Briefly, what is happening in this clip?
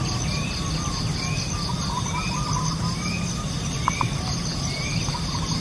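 Insects trilling steadily.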